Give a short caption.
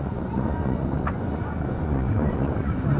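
Large electric-powered scale model tandem-rotor helicopter (1/7 scale CH-113 Labrador / CH-46 Sea Knight, Kontronik Pyro 850 motor) in flight: the chop of its two rotors over a steady high whine from the motor drive.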